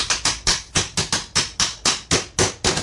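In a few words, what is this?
tapping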